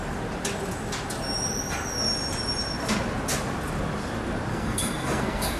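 Street traffic noise, a steady rumble and hiss, with scattered sharp knocks and clicks and a short high squeal about one and a half seconds in.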